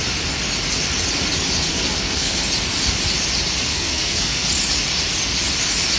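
Massed chatter of a large starling flock, many calls blending into a steady high hiss, over a low rumble.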